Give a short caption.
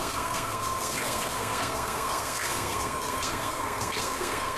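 Shower running steadily: an even hiss of falling spray with frequent small splashes.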